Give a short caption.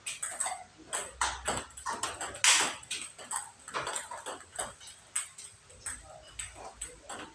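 Table tennis balls being hit in a multiball drill: a quick, irregular run of sharp clicks as the ball is fed, bounces on the table and comes off the rubber-covered paddles.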